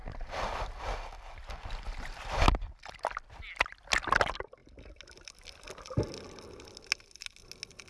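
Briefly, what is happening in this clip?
Water sloshing and gurgling around an action camera at and just under the surface, with irregular splashes and sharp knocks against the camera.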